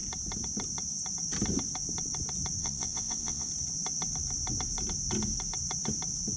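Steady high insect drone from the bankside trees, with a rapid, even ticking at about six ticks a second and a low rumble underneath.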